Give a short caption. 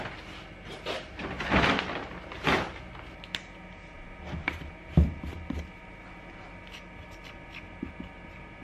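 Handling noise of plastic feed sacks and plastic supplement tubs.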